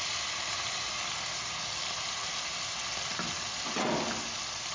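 Grated onions sizzling steadily in hot refined oil in a kadhai, with a brief metallic clank about three and a half seconds in.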